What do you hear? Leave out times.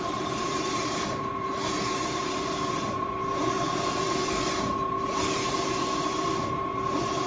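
Garros RT-1801 wide-format inkjet printer printing.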